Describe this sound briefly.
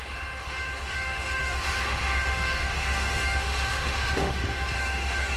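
BNSF diesel freight locomotive's air horn sounding three long blasts, a chord of several tones.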